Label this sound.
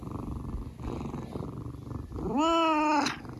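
cat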